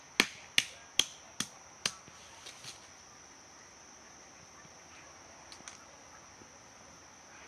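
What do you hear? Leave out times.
Walnuts being cracked open on a tree stump.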